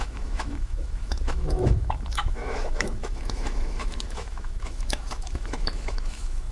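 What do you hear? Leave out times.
Biting and chewing frozen foam ice: a dense, irregular run of small sharp crunches and crackles as the brittle frozen pieces break between the teeth.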